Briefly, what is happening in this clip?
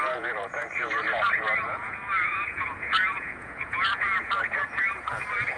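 Xiegu X6100 HF transceiver's speaker playing single-sideband voices and band noise through a narrow receive filter as the tuning knob is turned near 14.183 MHz, the voices warbling in and out of tune.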